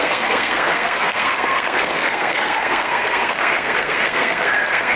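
Audience applauding, breaking out all at once just as the orchestra's final chord has died away at the end of a piece, then carrying on steadily.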